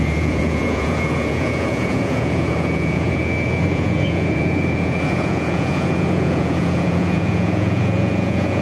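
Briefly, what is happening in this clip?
Truck-mounted borewell drilling rig running steadily while drilling, an engine drone under a steady high whine.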